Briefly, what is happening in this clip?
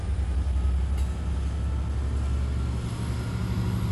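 Amtrak Piedmont passenger train pulling away, with the low steady drone of its rear pushing diesel locomotive, an EMD F59PHI. Thin rising wheel squeals come first.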